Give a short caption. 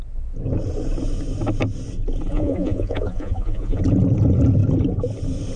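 Underwater audio of a scuba diver breathing through a regulator, heard through the camera housing: several bursts of bubbling exhalation over a steady low rumble of moving river water.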